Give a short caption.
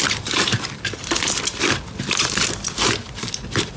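Hands squeezing and kneading slime: a dense run of small crackles, pops and squelches.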